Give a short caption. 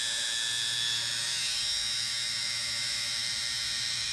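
Steady electric-shaver buzz running without a break at an even pitch and level.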